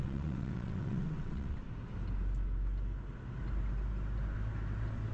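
Iveco HGV's diesel engine and road noise heard from inside the cab while driving: a low steady drone whose pitch rises briefly about half a second in.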